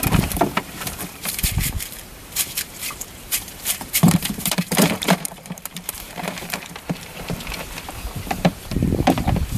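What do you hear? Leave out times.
Wet monofilament double-funnel fyke net being hauled into a small boat by hand: irregular pattering and clicking as the mesh and its hoops knock against the hull, with a few low handling rumbles.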